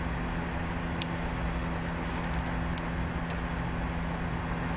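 Oxy-fuel brazing torch flame hissing steadily as a steel nut is brazed to stainless steel with flux-coated bronze rod, over a steady low hum, with a few faint crackles.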